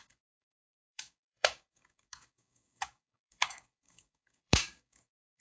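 The plastic front and back case halves of a TI-83 Plus calculator being pressed and snapped together: a series of sharp clicks as the clips catch, the loudest about one and a half seconds in and near the end.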